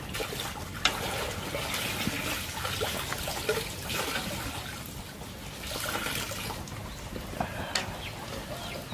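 Water bubbling at a boil in a pot of blanching greens, with a few sharp clicks along the way and a few faint, short, high falling chirps near the end.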